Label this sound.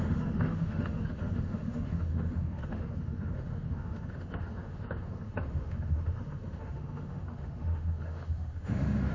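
ATV engine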